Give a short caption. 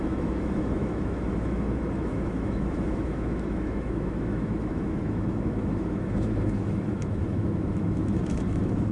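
Car driving along a road: steady engine and tyre noise.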